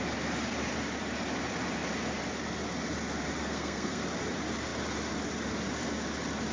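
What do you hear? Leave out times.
Motorboat engine running steadily at speed, with the rush of its churning wake and wind.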